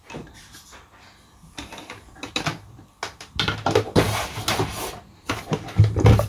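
Parts of an electric ice-cream maker being handled: the plastic lid and the freezer bowl knock and clatter against the plastic base. It comes as a run of short clicks and knocks, with the loudest thump about six seconds in.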